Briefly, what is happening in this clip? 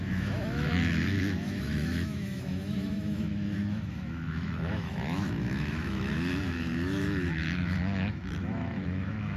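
Motocross dirt bike engines racing on the track, their pitch rising and falling over and over as the riders open and close the throttle through the course.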